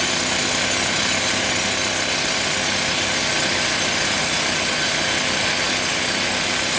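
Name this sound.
rock drill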